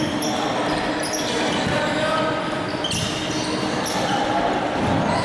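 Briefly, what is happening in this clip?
Indoor basketball game: sneakers squeaking in short high chirps on the hardwood court and the ball bouncing, with players' voices calling out.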